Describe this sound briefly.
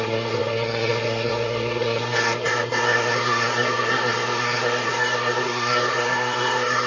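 Heavy truck engines running hard and steady under load as an M35 army cargo truck and two Ford Power Stroke diesel pickups pull against each other in a tug of war.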